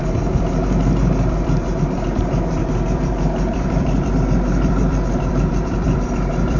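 Boat engine idling steadily, with a constant low hum.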